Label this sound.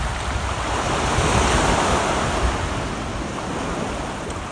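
ocean waves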